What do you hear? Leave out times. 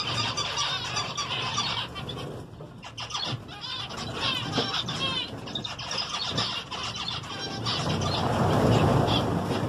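A flock of zebra finches calling constantly with many short, nasal beeping calls, with wings fluttering among them.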